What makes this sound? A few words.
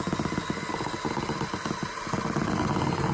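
hand mixer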